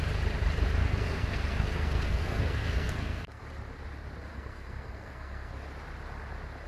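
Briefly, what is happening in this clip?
Wind buffeting the microphone over the low rumble of an off-road vehicle on the move.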